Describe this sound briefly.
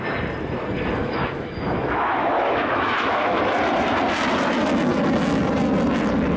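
F-16 Fighting Falcon fighter jet making a pass in afterburner.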